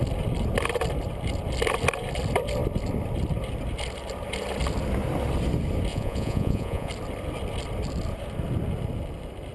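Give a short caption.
A bicycle in motion, heard from a camera mounted on the bike: steady rumble of tyres on the road, with frequent short knocks and rattles as it goes over bumps.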